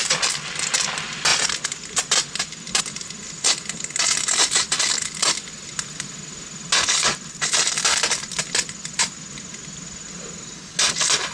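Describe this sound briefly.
Dry leaf mulch and twigs crunching and crackling in dense clusters with short pauses between them, as they are trodden on.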